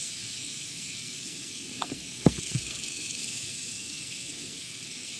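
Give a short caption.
Steady high-pitched insect chorus droning without a break.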